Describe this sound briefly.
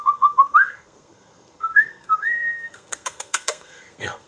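A person whistling to the puppies in quick runs of short notes. The first run holds one pitch, and later runs climb step by step.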